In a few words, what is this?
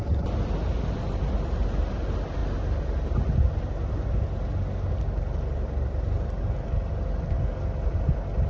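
boat engine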